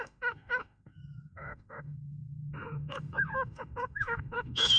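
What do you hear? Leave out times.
Grey francolins calling.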